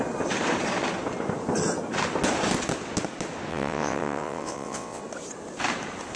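Fireworks going off overhead: a dense run of sharp bangs and crackles over a continuous rumble, with the reports coming thickest about two and a half seconds in and again near six seconds.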